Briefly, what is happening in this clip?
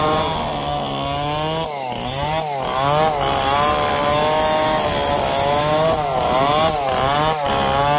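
Stihl 070 two-stroke chainsaw at full throttle, ripping lengthwise along the grain through hard acacia mangium logs. The engine pitch keeps sagging and recovering as the chain bites into the wood.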